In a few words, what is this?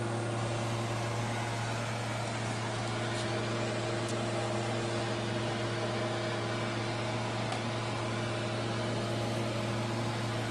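hum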